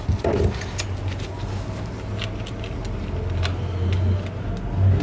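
Small clicks and handling noise as gloved hands fit a phone's sub-board into the phone frame on a silicone repair mat, with one sharper click about half a second in and a low hum through the middle.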